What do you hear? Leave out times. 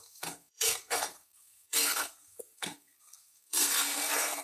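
Steel spatula scraping and knocking against a metal kadai as it stirs herbs and leaves in coconut oil, in a dozen or so irregular strokes.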